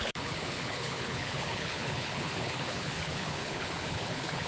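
Steady rushing of water flowing among the boulders of a rocky stream bed, after a brief cut-out near the start.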